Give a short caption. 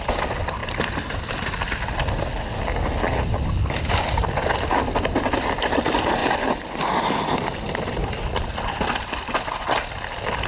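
Mountain bike riding down a rough downhill trail: tyres rumbling over dirt and rock.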